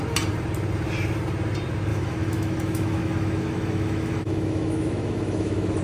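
A steady low machine hum, like a fan or motor running, with a few light clinks over it.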